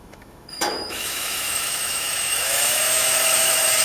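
Power drill switched on with a click about a second in, then running steadily and growing slightly louder as it bores a screw hole through a plastic licence plate.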